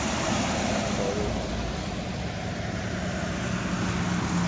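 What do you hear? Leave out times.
Buses driving past: a steady rush of engine and tyre noise.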